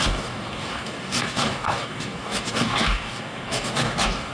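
Kitchen knife chopping blanched spinach on a wooden cutting board: a dozen or so short, uneven knocks of the blade through the soft leaves onto the board.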